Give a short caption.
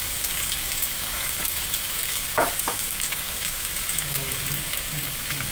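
Scrambled egg, chili and shallots sizzling in oil in a steel wok: a steady hiss with scattered crackles.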